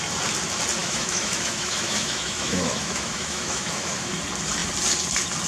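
Steady rushing hiss of running water.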